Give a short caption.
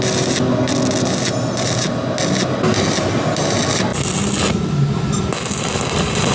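Stick-welding arc crackling and sizzling as weld is laid onto the broken teeth of a steel gear to build them back up, with the hiss swelling and dropping irregularly.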